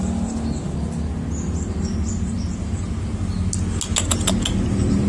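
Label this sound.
mechanical hum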